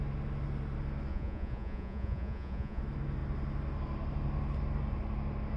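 Passenger boat's engine running steadily, a low drone under the rush of wind and water along the hull.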